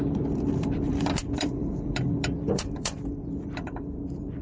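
Electrical sparks snapping as direct battery supply is touched to the starter motor of a JCB boom loader: several sharp crackles, with no cranking over a faint steady hum. The starter only sparks and does not turn because it is seized.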